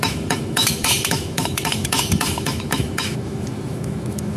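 Small hammer tapping aluminium cable lugs to crimp them onto the conductors of a four-core aluminium cable, used in place of a crimping tool. The sharp strikes come at about four a second and stop a little over three seconds in.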